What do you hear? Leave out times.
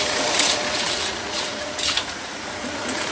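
Shark DuoClean vacuum cleaner running: a steady motor hum with scattered clicks and rattles.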